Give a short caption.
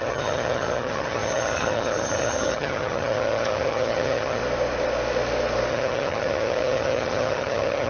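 Bench grinder's wire wheel spinning with a steady whine while a rusty steel gas-range igniter bracket, gripped in vice grips, is scrubbed against it, wire-brushing off the rust that keeps the burner from sparking.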